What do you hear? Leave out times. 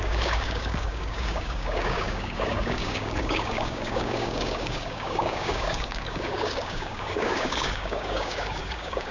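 Shallow river current splashing and swishing irregularly around a wading angler's legs, over a low steady rumble.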